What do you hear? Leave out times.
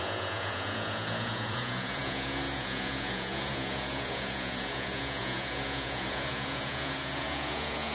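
EVO 100cc paramotor engine running on the ground, steady at a lower speed.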